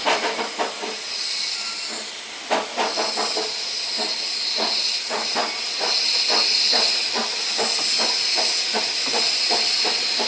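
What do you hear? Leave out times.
Narrow-gauge steam locomotives pulling a train away: exhaust chuffs that start slow and quicken, over a steady hiss of escaping steam from the cylinders.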